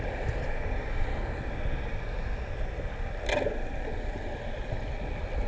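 Muffled underwater sound picked up by a submerged action camera: a continuous low rumble of water with a faint steady hum, and one short sharp sound about three seconds in.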